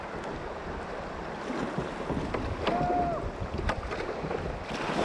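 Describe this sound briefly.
River water rushing over a shallow stony riffle around a kayak, with the paddle blade splashing in on each stroke and wind buffeting the microphone.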